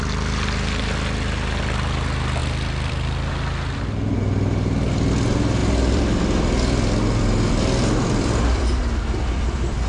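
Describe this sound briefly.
Engine of a tracked Argo amphibious ATV running steadily.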